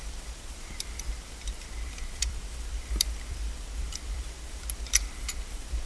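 Climbing gear clinking as a climber clips himself to the top anchor: scattered, irregular sharp metallic clicks of carabiners and quickdraws, with a steady low rumble underneath.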